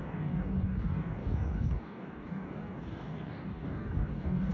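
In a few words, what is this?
diesel locomotive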